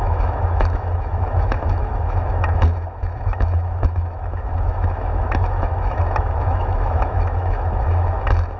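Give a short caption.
Bicycle riding noise picked up by a handlebar-mounted camera: a steady low rumble of wind and tyres rolling on a concrete path, with frequent small knocks and clicks from bumps in the surface.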